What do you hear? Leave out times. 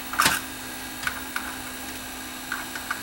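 Sony SLV701 VCR running in playback with a steady hum, while light clicks and taps come from the entry-side tape guide being adjusted to align the tape path.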